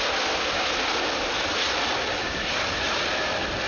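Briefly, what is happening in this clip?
Airbus A300-608ST Beluga's two General Electric CF6 turbofan engines running as the freighter rolls out along the runway after touchdown: a steady jet roar with a high whine.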